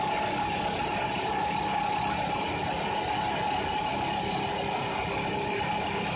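Excavator-mounted hydraulic rock drill (FINE Breaker EX-Drill 300) boring into rock: loud, continuous very fast hammering with a steady whine running through it.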